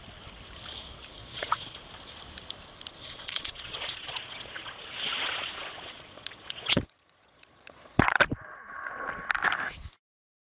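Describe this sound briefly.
Muffled gurgling and sloshing of seawater around a camera held under water.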